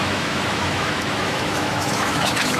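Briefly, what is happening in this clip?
Electric citrus juicer running with a steady motor hum as peeled oranges are pressed against its spinning reamer and ground down into juice and pulp.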